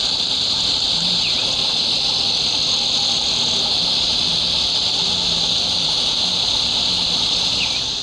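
Cicadas buzzing in a steady, shrill chorus that fades out near the end.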